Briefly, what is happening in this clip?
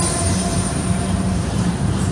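A Norfolk Southern intermodal freight train rumbles closer.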